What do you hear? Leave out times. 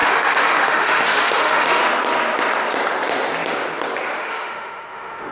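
Table tennis ball clicking against bats and table in rallies, with bursts of shouting and talk from players and spectators that swell after points and fade away.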